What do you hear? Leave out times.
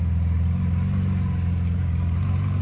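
Lamborghini Aventador LP700-4's V12 engine running at a steady idle, its pitch holding even throughout.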